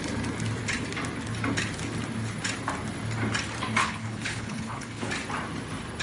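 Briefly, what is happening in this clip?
Horizontal pillow-pack flow-wrap machine running: a low steady hum that swells and fades at a regular pace, with continuous rapid clicking and clattering from its mechanism.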